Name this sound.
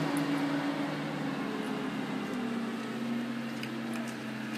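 vehicle engine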